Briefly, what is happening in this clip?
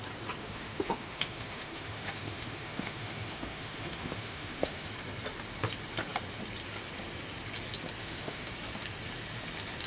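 Steady high-pitched chirring of insects.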